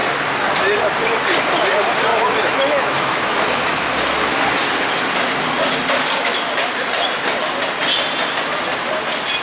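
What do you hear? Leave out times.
Busy city street ambience: a steady wash of traffic noise and indistinct voices of people nearby, with scattered small knocks and clicks.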